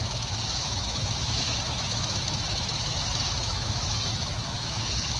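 Outdoor ambience: wind rumbling on the microphone under a steady high hiss.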